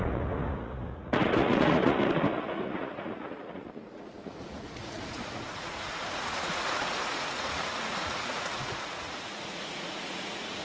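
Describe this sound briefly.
Thunderstorm.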